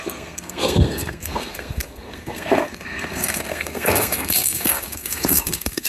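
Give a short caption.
Dogs at tug-of-war play, a pit bull and a larger dog, making scattered short sounds as they tussle over the toy.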